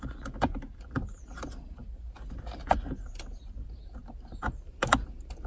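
Scattered light clicks and knocks of metal and plastic parts as hands work the gear-shift linkage of an AIRTEC quick shifter, trying to clip it back over. The loudest knocks come about two and a half seconds in and again near the end.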